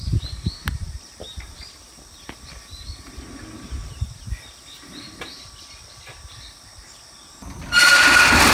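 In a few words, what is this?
roller shutter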